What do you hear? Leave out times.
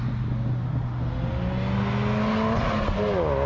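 A string of car engines edited together with abrupt cuts. Cars drive past and accelerate, their engine notes rising in pitch.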